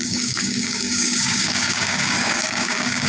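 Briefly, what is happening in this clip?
Rava oothappam batter sizzling in oil on a hot non-stick pan while it is spread with a steel ladle, with a few light clicks of the ladle.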